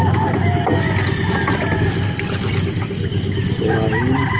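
Steady low hum of a boat engine running, with a few short faint calls over it and one sharp click near the end.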